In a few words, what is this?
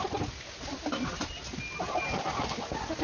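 farm animals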